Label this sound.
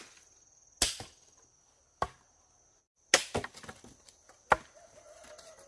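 chopping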